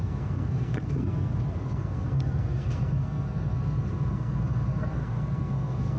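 A steady low mechanical hum with a faint steady high whine over it, and a light click about half a second in.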